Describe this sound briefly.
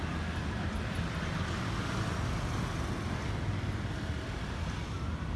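Road traffic on a city street: a steady low rumble of passing cars.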